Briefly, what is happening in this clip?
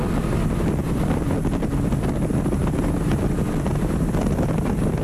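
2012 Porsche Cayman R's 3.4-litre flat-six, heard from inside the cabin, pulling hard in third gear with its note rising steadily toward about 6,000 rpm.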